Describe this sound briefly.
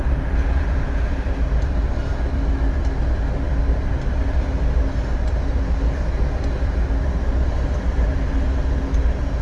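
BNSF diesel-electric locomotive's engine running with a steady low rumble.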